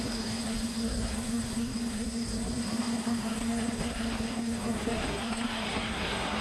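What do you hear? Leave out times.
DJI F550 hexacopter's six brushless motors and propellers running in flight, heard from the camera on board: a steady hum with a held tone.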